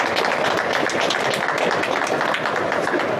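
Applause from a small group, individual hand claps distinct, dying away near the end.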